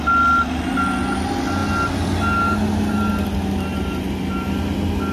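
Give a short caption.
Galion motor grader's diesel engine running under load.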